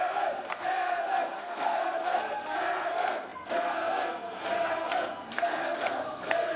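Concert crowd chanting together in a club, many voices repeating the same short rising-and-falling shout over and over at a steady pace.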